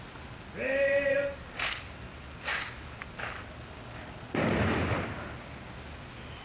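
Rifle salute by a uniformed honor guard: a drawn-out shouted command about half a second in, a few light clicks, then one sharp rifle volley about four and a half seconds in with an echoing tail.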